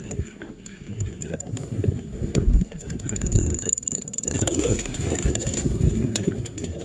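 Low rumbling water and wind noise with a fast, even, high-pitched ticking running over it, strongest about three and a half seconds in.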